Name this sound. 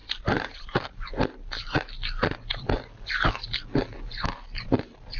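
ice chewing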